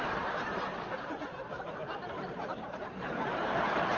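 Sitcom studio audience laughing, a dense crowd laugh that dips in the middle and swells again near the end.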